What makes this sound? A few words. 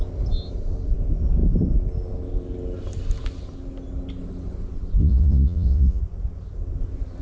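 wind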